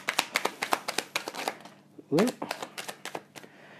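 A deck of tarot cards being shuffled by hand to draw a clarifier card: a quick run of crisp card snaps for about two seconds, then sparser flicks after a pause.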